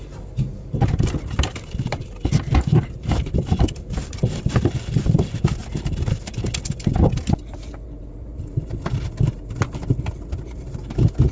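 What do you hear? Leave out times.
Handling noise of 3D-printed plastic filter tubes being fitted together and dressed in pantyhose: irregular knocks, taps and scrapes of plastic against plastic and a stone countertop.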